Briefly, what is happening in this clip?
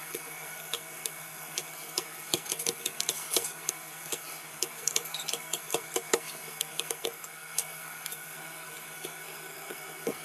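Small hand tools clicking and scraping against a phone in irregular clusters, over a steady electrical hum.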